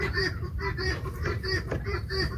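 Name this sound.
poultry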